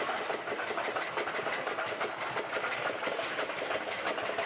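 Primeval Whirl spinning wild-mouse roller coaster car running along its steel track, a steady fast clatter and rattle of wheels on rail.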